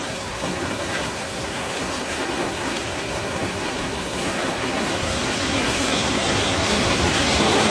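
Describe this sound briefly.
Steady drizzle falling.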